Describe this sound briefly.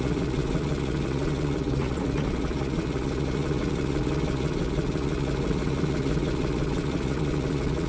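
Tractor diesel engine running at a steady speed, heard from inside the closed cab as a constant low hum.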